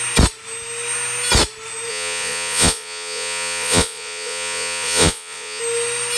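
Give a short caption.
Dremel rotary tool running on a hand-cranked Norwood sawmill blade sharpener, grinding the band blade tooth by tooth.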